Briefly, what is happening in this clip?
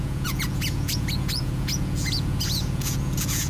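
Caged brown-throated sunbird (kolibri kelapa) singing in rapid runs of short, sharp, falling high chirps.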